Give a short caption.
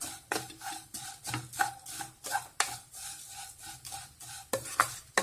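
Wooden spatula scraping and knocking against a nonstick pan, stirring vermicelli and cashew nuts frying in ghee.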